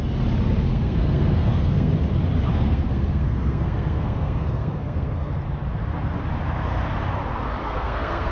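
Steady wind rush on the microphone of a camera on a moving bicycle, with road noise beneath it.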